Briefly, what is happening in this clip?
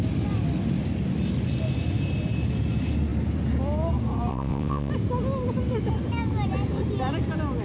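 A steady low rumble throughout.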